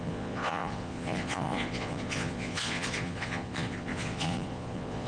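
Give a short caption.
LEGO plastic bricks clicking and rattling as they are handled and pressed onto a model car chassis.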